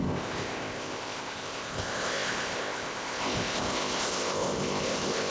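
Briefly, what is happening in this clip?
Sea waves breaking and washing up a pebbly beach.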